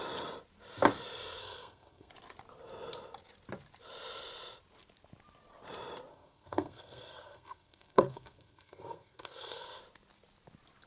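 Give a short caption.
Close-miked chewing and wet lip-smacking of spiced sheep's-head meat, with irregular sharp clicks and squelches as the meat is pulled apart by hand.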